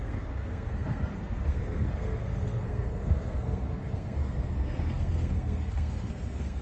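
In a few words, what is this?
vehicle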